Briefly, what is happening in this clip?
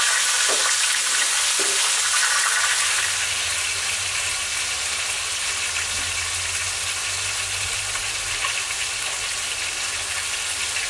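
A whole fish sizzling in hot oil in an iron wok.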